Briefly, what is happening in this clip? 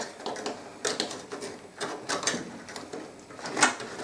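Rubber-gloved hands handling a DDR3 RAM module and the parts inside an open desktop PC case while trying to seat the module in its slot: irregular small clicks and knocks of plastic and metal with rubbing and rustling.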